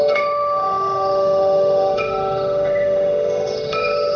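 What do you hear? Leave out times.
Large six-tube aluminium-alloy wind chime (44 mm tubes) ringing as its central striker knocks the tubes.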